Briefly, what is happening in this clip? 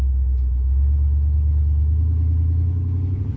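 The 1967 Clark Cortez motorhome's swapped-in 5.3 LS V8 running under way, heard from inside the cab as a steady deep drone.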